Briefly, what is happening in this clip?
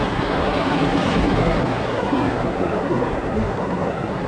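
Whitewater rapids rushing and churning around a kayak: a loud, steady wash of moving water.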